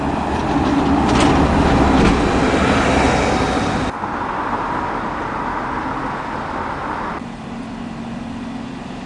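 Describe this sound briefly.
Large vehicles passing close by, their engine and running noise swelling as each draws near.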